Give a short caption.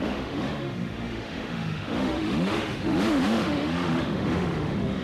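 Motocross bike engine revving hard and easing off again and again.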